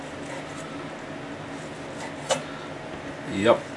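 A chef's knife slicing cooked steak on a wooden cutting board, with one sharp tap of the blade on the board about two and a half seconds in, over a faint steady room hum.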